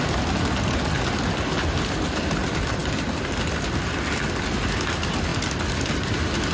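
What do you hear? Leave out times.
Two Lionel 726 Berkshire O-gauge toy steam locomotives double-heading a freight train, running on three-rail tubular track with a steady, dense rolling clatter of wheels and motors.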